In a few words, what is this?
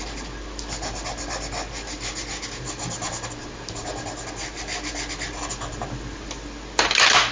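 pencil on paper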